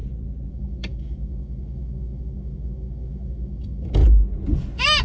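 Low steady rumble in a parked car's cabin, with a faint click early on. About three-quarters of the way through a car door shuts with a heavy thud, and shortly afterwards a young child in the back seat gives a short high call.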